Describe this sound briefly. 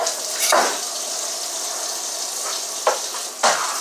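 Kitchen work.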